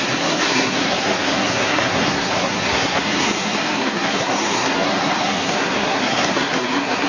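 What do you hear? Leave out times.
Bessemer and Lake Erie freight train of empty open-top hopper cars rolling past: steady rolling noise of steel wheels on the rails.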